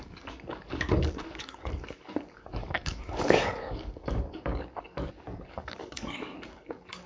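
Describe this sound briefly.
Close-up eating sounds: biting and chewing of fried pork chop eaten by hand, a steady run of short wet clicks and crunchy bites.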